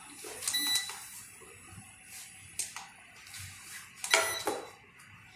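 Cookware handled on a demonstration table: a sharp, ringing clink about a second in, and a louder clatter of pans and utensils about four and a half seconds in.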